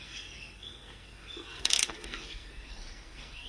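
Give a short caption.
Socket ratchet on a long extension clicking in short, irregular bursts as it works a spark plug down in the bay of a Jeep 3.8 L V6; two of the bursts are louder than the rest.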